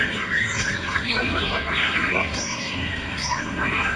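Young white-rumped shamas singing in competition, several at once: a dense, unbroken mix of overlapping whistled notes and quick rising and falling sweeps.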